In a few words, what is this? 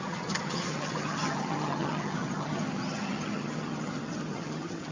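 voices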